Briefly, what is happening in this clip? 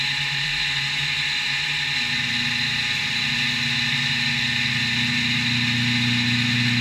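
CNC milling machine running a machining operation on a mounting block.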